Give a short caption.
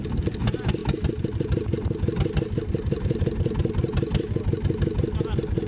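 Small boat engine running steadily at cruising speed, a fast, even putter that does not change.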